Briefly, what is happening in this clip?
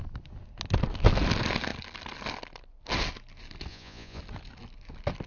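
Plastic zipper bag crinkling and rustling as it is handled close to the microphone, in irregular bursts with sharp crackles.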